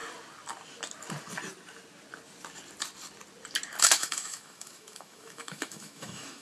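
Dry crackers being bitten and chewed fast, a scatter of quiet crackly crunches with the loudest burst about four seconds in as a cracker is broken into the mouth.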